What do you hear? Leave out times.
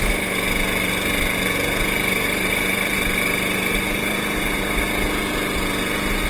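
Walk-behind rotary lawn mower's small gasoline engine running steadily at constant speed while cutting grass, a continuous even drone with a few faint ticks.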